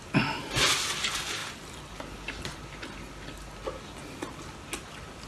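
A person eating by hand: a short breathy hiss about half a second in, then quiet chewing with scattered small clicks of fingers and food against a plate.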